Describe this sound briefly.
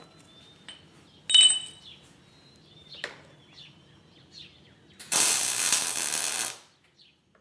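Angle grinder cutting through tack welds on a steel table frame.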